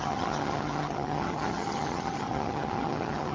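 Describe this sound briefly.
Go-kart engine heard onboard while racing, its pitch climbing on the straights and dropping back into the corners several times, over a steady rush of engine and track noise.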